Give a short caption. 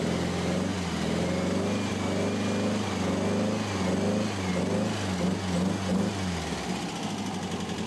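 Freshly built 2028cc VW Type 2 air-cooled flat-four engine running on its first start.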